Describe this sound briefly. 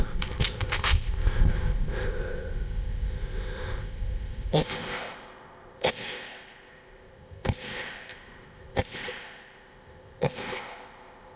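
Pistol shots.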